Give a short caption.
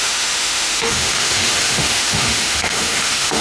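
Chickpeas sizzling as they fry in oil in a nonstick skillet, a steady hiss.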